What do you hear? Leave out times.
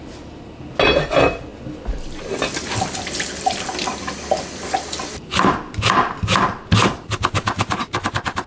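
Kitchen-knife chopping of a green onion on a wooden cutting board, sped up so the chops run together as a fast stream of clicks, among stretches of running tap water and a few clatters of dishes.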